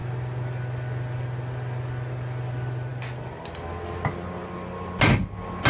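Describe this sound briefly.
Hand hammer forging hot railroad-track steel on a railroad-track anvil. A few light quick taps come first.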